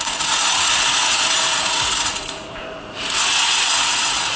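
Dry tuvar dal (split pigeon peas) poured into a stainless steel pressure cooker pot, the grains rattling against the metal. It comes in two pours, with a short pause about two and a half seconds in.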